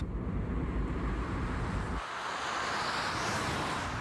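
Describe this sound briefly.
Motor vehicle engine and road noise, a steady low rumble under a noisy haze.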